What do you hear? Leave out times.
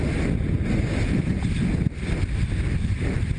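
Steady wind rushing over a helmet-mounted action camera's microphone during a fast mountain-bike descent, mixed with the rumble and rattle of tyres rolling over loose rocky dirt.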